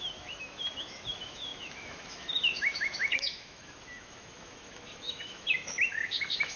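Birds chirping in short clusters of quick rising and falling notes, about three bursts, with one sharp click about three and a half seconds in and a faint steady high whine underneath in the second half.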